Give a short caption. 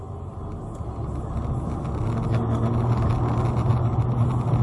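Road and engine noise of a car driving on a snowy road, heard from inside the cabin through a dashcam.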